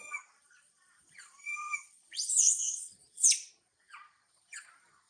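Baby macaque's distress calls: short whimpering cries, then a loud, shrill, wavering scream about two seconds in lasting about a second, then two brief faint squeaks.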